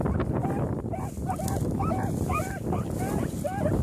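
Hounds baying on a chase: a quick run of short, high yelping cries, two or three a second, some overlapping, over a low rumble of strong wind on the microphone.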